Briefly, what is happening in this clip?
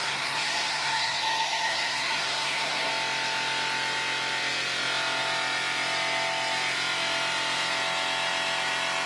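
Abrasive belt grinder running against a stainless steel tank's weld seam: a steady, loud grinding hiss over an electric motor's low hum.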